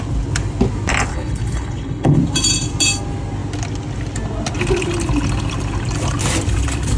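Drinks being poured into plastic cups: juice and tea splashing in. About two and a half seconds in comes a single sharp knock, the loudest sound, followed by two short high-pitched rattles.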